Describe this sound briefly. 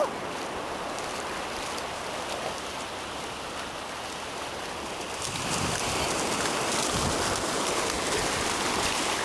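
Steady rush of surf washing up a sandy beach.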